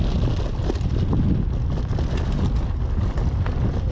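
Mountain bike rolling slowly down a rough dirt trail: a steady low rumble of tyres on dirt and wind on the microphone, with scattered small clicks and rattles from the bike.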